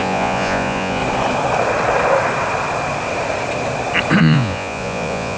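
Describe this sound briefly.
Outdoor evening ambience with a steady distant hum and a constant thin high whine.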